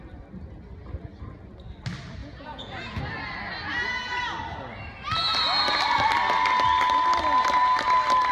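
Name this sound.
volleyball game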